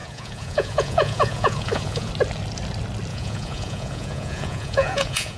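Drink spilling from bullet-punctured bottles inside the refrigerators: a quick run of glugs, then a steady trickle and pour. A single sharp click comes near the end.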